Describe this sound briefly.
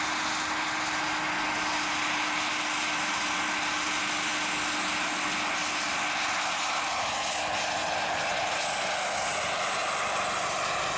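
Turbine engine of a large RC Bell 206 JetRanger scale model helicopter running at power, a steady high whine over rushing turbine noise and rotor sound. The helicopter lifts off and flies with a load hanging on a line.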